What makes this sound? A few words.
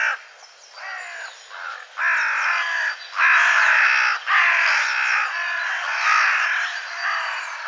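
bird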